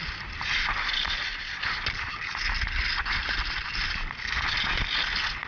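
Race skis running and carving on packed snow: a continuous scraping hiss from the edges and bases, with wind rumbling on the body-mounted camera's microphone. Frequent, irregular sharp clicks and knocks run through it.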